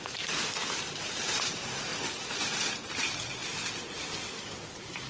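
Dry leaves and twigs rustling and crackling under someone's hands and body as they push into undergrowth, with irregular sharp snaps.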